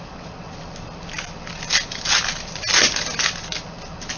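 Trading-card pack wrapper being torn open: a few short crinkly rips and rustles, the loudest about three seconds in.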